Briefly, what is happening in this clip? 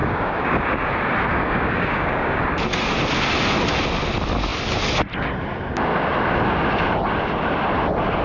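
Whitewater rapids of the Little White Salmon River rushing and splashing around a kayak, heard close up through an action camera: a loud, steady rush of water.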